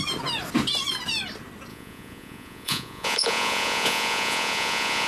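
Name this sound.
3D printer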